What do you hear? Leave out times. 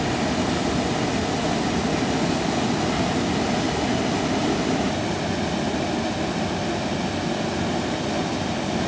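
A waterfall rushing over rock.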